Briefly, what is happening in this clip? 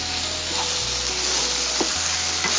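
Sliced onion, karonda and capsicum sizzling in oil in a nonstick kadhai while a wooden spatula stirs and scrapes them, mixing in the salt just added. A steady sizzling hiss with short scraping clicks from the spatula.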